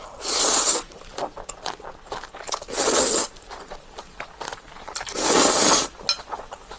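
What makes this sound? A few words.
noodle slurping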